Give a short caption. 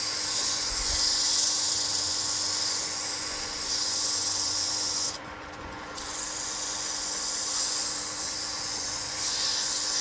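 Abrasive paper held by hand against a maple handle spinning on a wood lathe.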